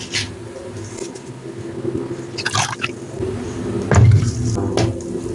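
Hands poking and pressing a floating skin of dyed hydrophobic chalk powder on water, making soft wet squishes and crackles, with one louder wet squish about four seconds in.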